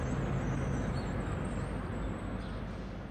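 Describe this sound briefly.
Outdoor street ambience: a steady traffic rumble with a few faint bird chirps.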